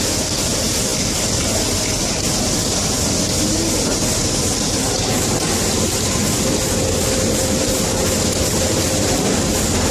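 Steady hiss with a faint hum: workshop background noise.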